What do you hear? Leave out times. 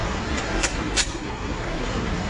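Steady loud rushing noise.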